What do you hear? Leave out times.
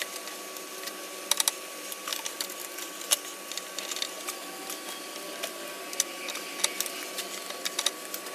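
Irregular light clicks and taps of a plastic glue bottle, a silicone glue spreader and small tools being handled and set down on 2x4 boards while wood glue is applied.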